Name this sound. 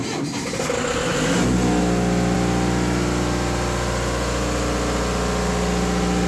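generator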